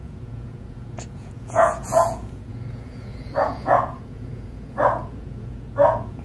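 A dog barking six short times: two quick pairs, then two single barks about a second apart, the first pair loudest.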